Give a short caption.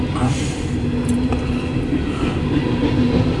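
Freight cars of a loaded coal train rolling past, a steady heavy rumble of wheels on rail with a faint hum.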